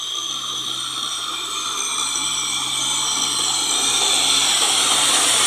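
Kubota tractor's diesel engine running under load as it pulls a rotary tiller through flooded paddy mud, with a high whine over it, growing steadily louder.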